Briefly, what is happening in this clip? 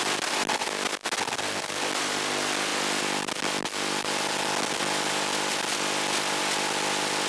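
Analog FPV video-link receiver audio.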